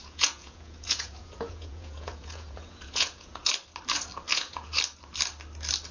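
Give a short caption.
Close-up crunching of raw green chillies being bitten and chewed.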